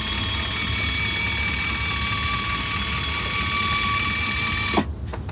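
The small electric motor of a Run-Chicken T50 automatic coop door opener runs with a steady whir as it winds the sliding door up. About four and a half seconds in, as the door reaches the top, the motor cuts off suddenly and its pitch drops briefly as it stops.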